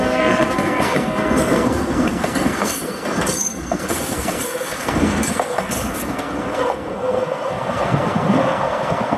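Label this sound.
freight train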